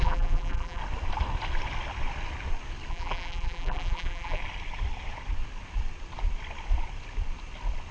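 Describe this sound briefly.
Wind buffeting the body-mounted camera's microphone over choppy sea water.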